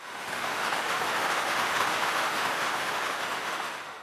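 A dense, steady rain-like hiss that starts suddenly, swells over about half a second and fades out near the end.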